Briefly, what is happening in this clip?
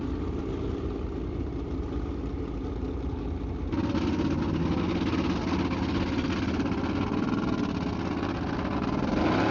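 Formula Offroad cars' engines at high revs under load on a steep dirt climb.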